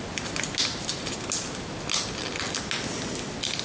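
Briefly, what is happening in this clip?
Folded kraft paper crackling as fingers pinch and shape it, in short irregular snaps and crinkles.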